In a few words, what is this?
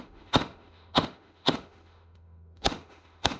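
pistol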